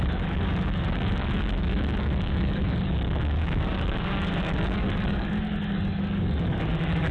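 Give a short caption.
Gaui 330XS quadcopter's electric motors and propellers humming steadily, heard loud and close from a camera on the craft.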